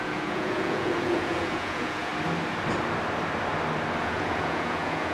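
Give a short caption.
Mitsubishi GRANDEE rope-traction passenger elevator running: a steady mechanical hum with low steady tones as the car travels.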